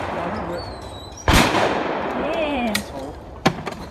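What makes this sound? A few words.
shotgun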